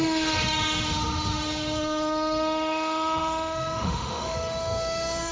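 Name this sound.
RC airplane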